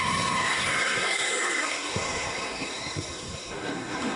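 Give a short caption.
Electric hand planer spinning up with a rising whine.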